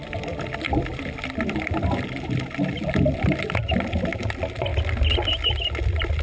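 Underwater audio from the diver's camera: a steady low rumble of water with irregular clicks and knocks.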